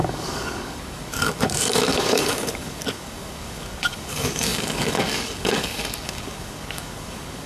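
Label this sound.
fruit crushing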